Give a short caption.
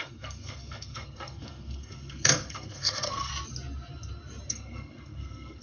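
Silicone spatula working peach pulp through a mesh strainer.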